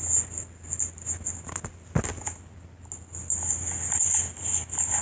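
Handling noise from a phone camera being fumbled and repositioned: an irregular run of soft rubs and taps, with one sharp click about two seconds in.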